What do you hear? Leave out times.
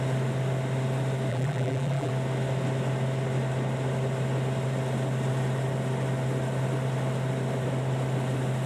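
Yanmar 4T100 rice combine harvester running steadily as it cuts and threshes rice.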